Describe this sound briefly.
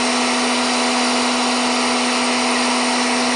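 Truck-mounted borewell drilling rig running steadily, its engine note held high over a loud rushing hiss while water and cuttings are flushed out of the bore.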